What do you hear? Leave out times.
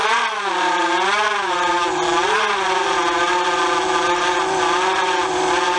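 FPV racing quadcopter's electric motors and propellers whining as picked up by its onboard camera.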